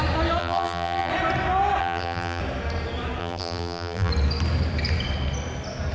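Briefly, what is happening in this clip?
Basketball game on an indoor hardwood court: the ball bouncing and players' voices calling out, echoing in a large gymnasium hall.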